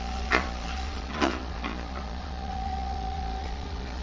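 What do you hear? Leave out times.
Hitachi EX120 long-arm excavator's diesel engine running steadily under load, with a whine that comes and goes as the arm moves. Sharp knocks and clanks sound now and then, about ten in all, as the bucket works through banana trunks and brush.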